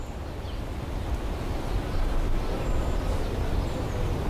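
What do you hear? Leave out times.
Outdoor countryside ambience.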